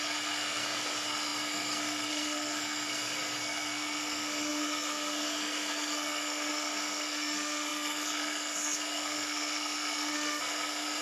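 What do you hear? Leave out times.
CNC router spindle running with a steady high whine as its small carving bit cuts a relief pattern into a wooden door panel.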